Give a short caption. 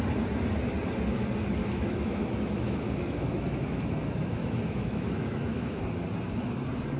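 Steady low rumble of industrial plant machinery.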